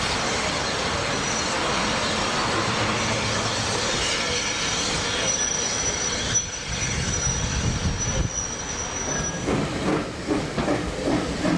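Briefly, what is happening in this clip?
Steam train getting under way.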